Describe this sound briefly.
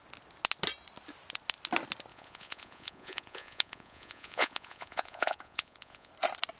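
Wood campfire crackling and popping in irregular sharp snaps, with scattered metallic clinks and knocks from a small metal tin and cookware being handled.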